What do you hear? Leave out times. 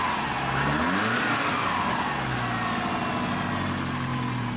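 Compound-turbocharged Subaru flat-four (GT35 and TD05 turbos) running on its first start after a coolant refill.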